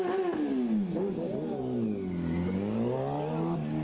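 Sportbike engine held at high revs through a stationary burnout, the rear tire spinning on the pavement. The revs fall from about a second in, bottom out around two and a half seconds, then climb again near the end.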